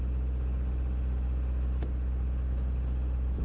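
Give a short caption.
Engine-driven generator running steadily.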